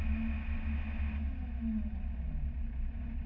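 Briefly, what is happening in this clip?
Mercedes-Benz Unimog running at road speed, a steady low engine and drivetrain rumble.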